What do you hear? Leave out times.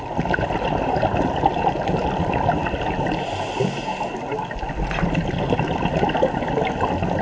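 Scuba diver's regulator breathing, heard underwater through a camera housing.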